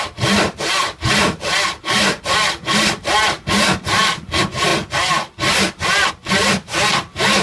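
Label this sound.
handsaw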